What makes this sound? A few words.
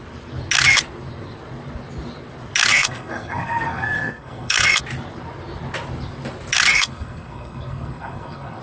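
camera shutter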